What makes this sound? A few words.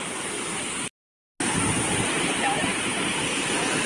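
waterfall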